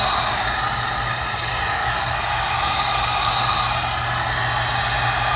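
Heat gun running on a low heat setting, its fan blowing a steady rush of air with a low hum underneath.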